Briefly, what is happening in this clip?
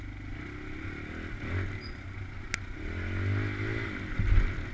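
Dirt bike engine running as it is ridden, revving up and down with a few rising surges, with rattles and knocks from the bike over rough ground.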